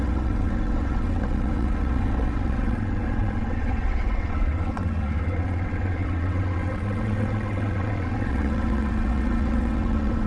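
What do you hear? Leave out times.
Can-Am Outlander 570 ATV's V-twin engine running steadily while riding, its note dipping and rising again several times as the throttle eases off and opens.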